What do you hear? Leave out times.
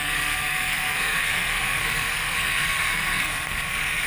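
Derbi Senda dirt bike's engine under way with wind rush on the helmet microphone.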